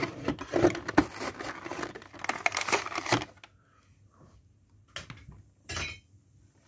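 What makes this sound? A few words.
plastic packaging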